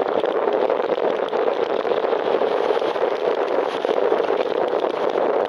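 Steady road noise of a bicycle riding along wet pavement: tyre hiss on the wet road and wind over the camera, with cars driving past on the wet street.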